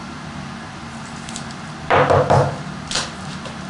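Trading cards being handled on a padded table: two quick knocks about two seconds in and a third about a second later.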